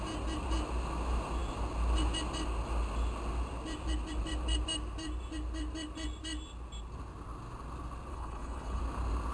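Yamaha Fazer 250 motorcycle riding through slow traffic. A heavy, steady rumble of wind and engine sits on the microphone. Faint rapid high clicks or beeps come and go in the middle.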